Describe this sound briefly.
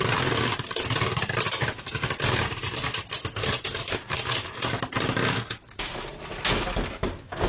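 Beyblade Burst spinning tops battling in a plastic stadium: rapid, irregular clicks and knocks of the tops colliding over a steady spinning whir.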